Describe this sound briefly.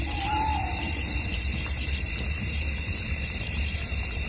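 Night-time outdoor ambience: a steady low rumble and hiss.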